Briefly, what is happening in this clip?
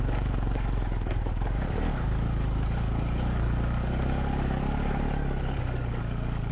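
Motorcycle engine running steadily as the bike is ridden, its engine speed shifting a few times.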